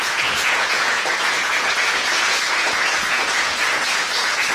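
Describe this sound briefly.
Large audience applauding, a dense, steady clapping that holds at an even level throughout.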